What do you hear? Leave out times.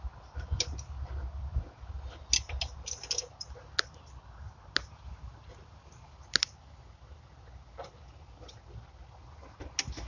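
Irregular light clicks and taps, about a dozen spread unevenly, over a faint low rumble: close handling noise as the camera and hands move among the engine's plug wires and distributor cap.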